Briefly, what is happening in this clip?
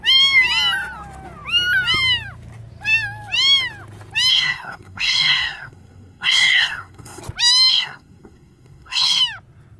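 Recorded newborn kitten mews.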